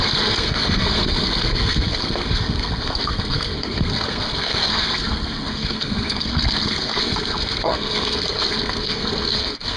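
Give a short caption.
Wind buffeting the microphone and water rushing and splashing along the hull of a Hobie Adventure Island sailing kayak under sail.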